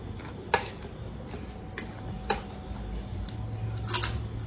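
A metal spoon clicking and scraping against a metal food tray: a few sharp separate clicks, with two close together about four seconds in.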